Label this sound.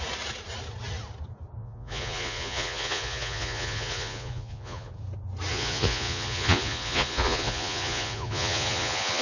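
string trimmer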